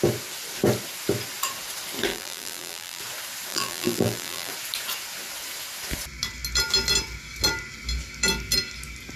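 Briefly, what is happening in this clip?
Two metal spoons stirring a wet eggplant, chicken and yogurt mixture in a ceramic bowl: irregular clinks and knocks of the spoons against the bowl.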